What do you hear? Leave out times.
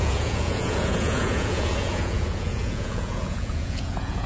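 Pressure washer running and spraying water on the concrete pool floor.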